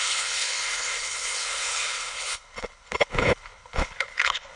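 Air hissing steadily out of a four-wheel drive's tyre valve as the tyre is let down for a rough bush track; the hiss cuts off suddenly about two and a half seconds in. A couple of sharp clicks follow near the end.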